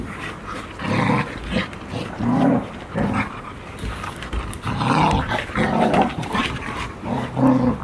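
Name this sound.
dog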